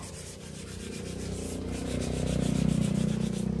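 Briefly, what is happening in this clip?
Rust being sanded off a bicycle part: a continuous abrasive rubbing with a few brief pauses.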